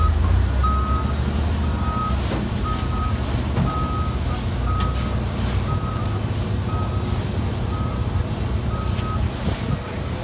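Forklift reversing alarm beeping about once a second, one steady high tone, over the low, steady running of the forklift's engine. The beeping stops near the end.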